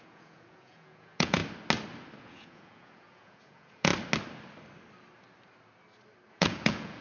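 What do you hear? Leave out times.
Aerial firework shells bursting at a steady pace.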